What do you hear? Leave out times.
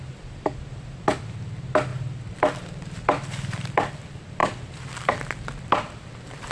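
Repeated blows of a blade chopping felled jeungjing (sengon) branches into firewood.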